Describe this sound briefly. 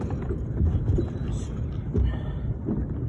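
Scattered knocks, clicks and rattles of handling on a boat deck.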